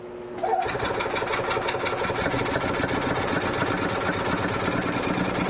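2002 EZGO TXT gas golf cart engine catching about half a second in and then running steadily at half throttle, heard with its air box open. It is an engine that runs weak and seems to get too much fuel, which the mechanic takes for valve trouble.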